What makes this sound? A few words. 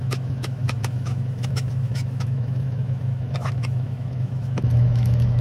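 chopsticks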